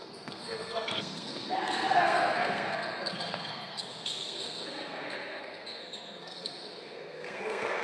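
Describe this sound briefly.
Basketball game in a large gym: a ball bouncing on the court.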